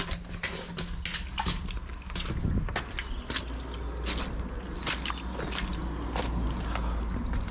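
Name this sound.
footsteps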